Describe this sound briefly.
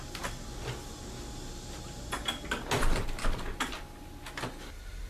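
A front door being opened and shut, its knob and latch clicking, with a few scattered knocks.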